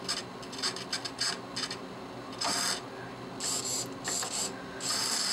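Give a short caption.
Small hobby servo motors moving under joystick control: short whirs and clicks of the gear trains.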